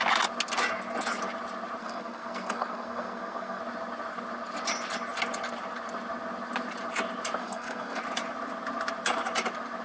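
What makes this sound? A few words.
cage items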